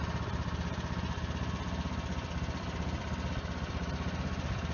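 Small engine of a Dragon trailer-mounted asphalt mixer running steadily at an even speed, with a fast, even firing pulse.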